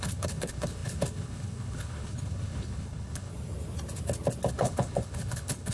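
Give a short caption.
Stencil brush dabbing paint through a stencil onto a wooden board.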